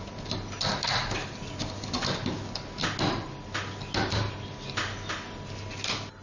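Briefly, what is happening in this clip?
A laser-cut wooden spiral plate being handled and seated over bolts on a plexiglass disc, giving a series of irregular light clicks and taps, about eight of them, against the table.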